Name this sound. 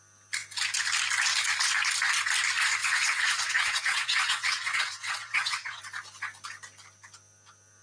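applause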